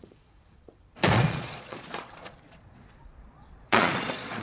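Two loud crashes of something breaking, about two and a half seconds apart, each starting suddenly and trailing off over about a second.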